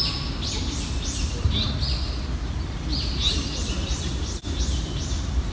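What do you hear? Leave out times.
Small birds chirping: many short, high notes repeating throughout, over a low steady rumble.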